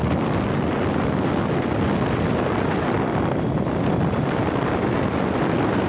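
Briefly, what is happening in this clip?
Bajaj Pulsar 150 motorcycle being ridden: its single-cylinder engine running steadily under way, mixed with wind noise on the microphone.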